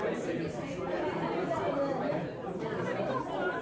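Several people talking over one another: indistinct chatter in a large room.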